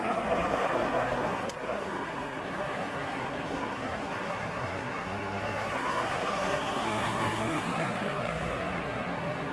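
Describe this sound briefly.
Street traffic with a double-decker bus's diesel engine running as it pulls along and passes close by.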